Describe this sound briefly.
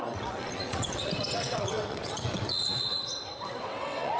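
Game sound in a basketball gym: many voices and shouts, echoing in the hall, with a basketball bouncing on the court.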